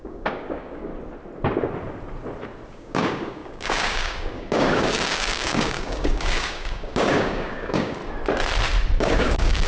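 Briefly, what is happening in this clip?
Pangu 'Brasilian Box' consumer firework cakes, fused together as one set, firing a rapid, continuous series of shots that burst overhead.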